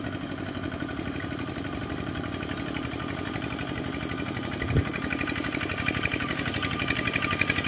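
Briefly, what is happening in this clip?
Single-cylinder diesel engine of a walk-behind two-wheel tractor, running steadily under load as it drags a levelling board through paddy mud. It grows louder as it comes closer.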